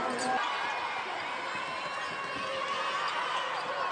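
Basketball bouncing on a hardwood court during play, with crowd voices in the background.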